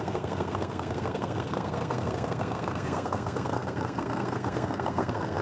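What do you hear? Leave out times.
Drag race car's engine running loud and rough.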